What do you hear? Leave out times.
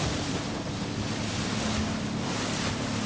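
Motorboat under way: its engine runs steadily beneath the rushing and splashing of sea water along the hull, the water noise rising and falling in quick repeated surges, with wind buffeting the microphone.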